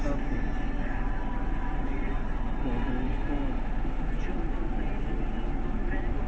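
Steady engine drone of a 30-seat bus, heard from inside the driver's cab, with faint voices underneath.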